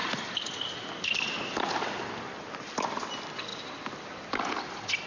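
Tennis rally on a hard court: several sharp racket strikes on the ball about a second or so apart, with short high sneaker squeaks in between.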